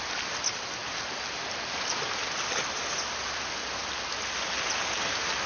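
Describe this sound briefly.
Small Black Sea waves lapping and washing against shoreline rocks: a steady wash that swells gently now and then.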